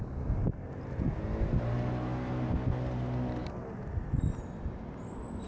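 Street traffic: a road vehicle's engine passes close by, swelling and fading over a couple of seconds. Scattered knocks and the general din of the street go on around it.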